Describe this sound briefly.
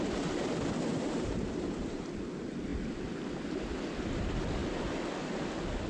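Sea surf breaking and washing over a boulder beach, swelling and easing.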